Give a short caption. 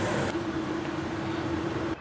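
Steady hum of a kitchen fan running, with a few scrapes and taps of a metal spatula on a wok as stir-fried food is scooped out onto a plate.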